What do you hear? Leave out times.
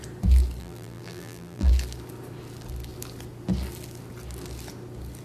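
Hands kneading wet, high-hydration sourdough dough in a bowl to work the salt in.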